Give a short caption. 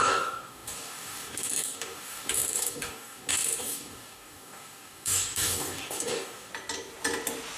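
Spanner and bolts working on a Porsche 911 front brake disc and wheel hub: irregular metal clinks, clicks and clanks as the bolts are turned and the parts handled.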